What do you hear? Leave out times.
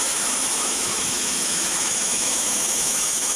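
Cicadas singing.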